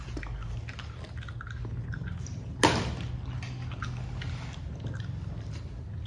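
Baby macaque chewing and biting fresh lotus seeds from a green lotus seed pod: faint small clicks of eating, with one sharper click about three seconds in.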